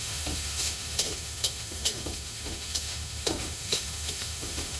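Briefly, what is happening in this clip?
Fried rice sizzling in a stainless steel wok while a spatula stirs and scrapes it. Irregular sharp taps and scrapes of the spatula against the pan sound over a steady frying hiss.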